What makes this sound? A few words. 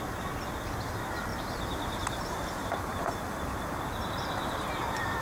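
ambient noise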